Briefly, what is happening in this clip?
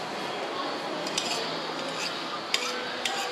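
Metal fork clinking and scraping against a ceramic plate: a string of sharp, irregular clinks over a steady background noise.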